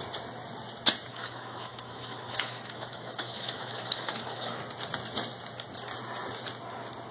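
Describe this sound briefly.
Pekingese puppies moving about on spread newspaper.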